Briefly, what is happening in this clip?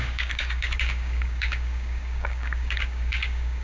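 Typing on a computer keyboard.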